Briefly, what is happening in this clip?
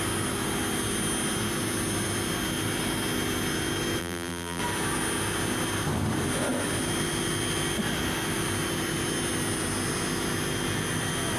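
TigerTec TR408 CNC router homing its three axes (return to zero), its axis drives running with a steady mechanical hum over workshop noise.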